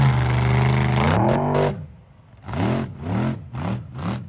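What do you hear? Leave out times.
Mud truck's big engine revving hard over and over, its pitch sweeping up and down as the tyres spin and throw dirt. Several short, sudden gaps break the sound.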